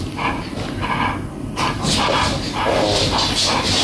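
A large black dog making short, irregular play noises while tugging on a toy in a person's hand in a game of tug-of-war.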